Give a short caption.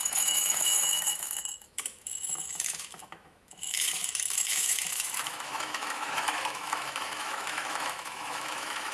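Light handling clicks on a restored wooden-box manual coffee grinder.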